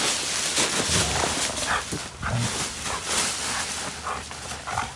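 A German Shepherd pounces and digs through a pile of dry autumn leaves, making a loud, continuous rustling and crunching, with a few short sounds from the dog mixed in.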